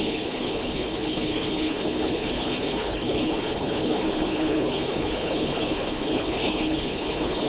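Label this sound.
industrial machinery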